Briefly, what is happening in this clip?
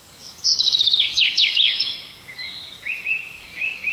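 A small songbird singing.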